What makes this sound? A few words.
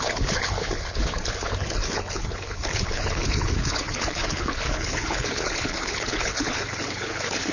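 water splashing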